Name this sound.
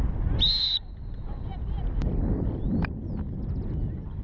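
whistle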